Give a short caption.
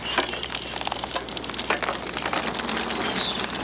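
Rattling and clicking of an early treadle-driven safety bicycle being ridden, over a steady crackling noise.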